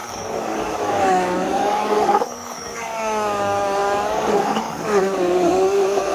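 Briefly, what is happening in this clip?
Immersion (stick) blender running in a jug of milk and banana pieces, blending a banana milkshake.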